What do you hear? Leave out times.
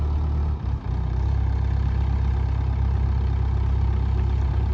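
Mahindra 575 tractor's diesel engine running steadily while it drives the hydraulics that raise a loaded tipper trailer bed.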